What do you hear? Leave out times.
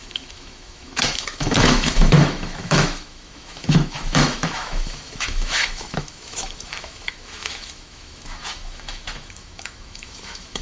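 Handling channel catfish in a plastic cooler: the fish knock and thud against the cooler's walls and each other as they are shifted and lifted.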